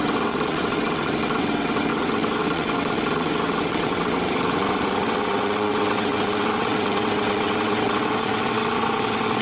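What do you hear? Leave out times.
Old Johnson two-stroke outboard motor running with its cowling off. It runs steadily.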